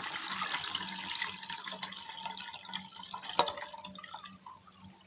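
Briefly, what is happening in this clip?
Milk poured from an aluminium pot through a small metal strainer into a stainless steel bowl.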